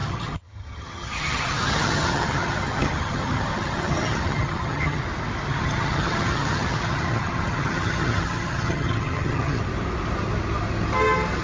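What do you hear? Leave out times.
City transit buses running in street traffic.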